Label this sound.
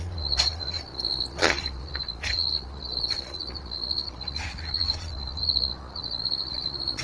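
cricket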